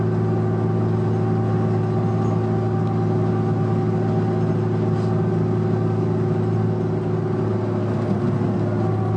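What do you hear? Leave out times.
Interior drone of a 2006 Orion VII diesel bus with a Cummins ISL engine and Allison automatic transmission, cruising on the highway with road noise. The engine note climbs slowly as the bus gathers speed.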